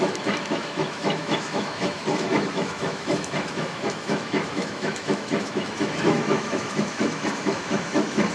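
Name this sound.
steam locomotive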